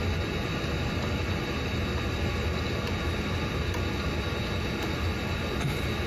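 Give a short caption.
Steady low hum and faint hiss.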